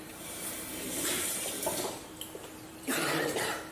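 A person coughs once, loudly, about three seconds in. Before it there is only quiet room noise with a faint steady hum.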